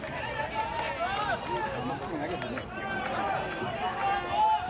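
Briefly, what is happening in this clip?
Several voices calling and shouting over one another without clear words, some calls held long.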